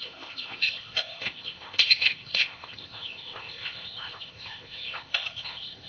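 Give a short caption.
Chickens clucking in a steady chatter of short, high, falling calls, with a few sharp clinks of a metal spoon against a ceramic plate.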